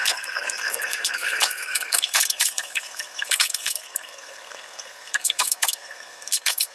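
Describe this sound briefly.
Kitchen knife cutting and peeling lemongrass stalks on a hard counter: a long run of sharp clicks and knocks as the blade hits the surface.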